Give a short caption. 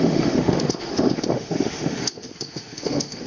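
Skis sliding and scraping over packed snow while being towed uphill on a Tatrapoma poma (button) surface lift, rising and falling in long surges, with scattered small clicks and rattles.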